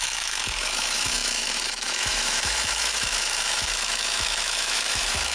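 Corded electric fillet knife running steadily as its blades saw along the side of a bowfin.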